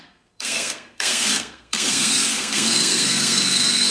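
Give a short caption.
Cordless drill boring a pilot hole into the wall: three short trigger pulls.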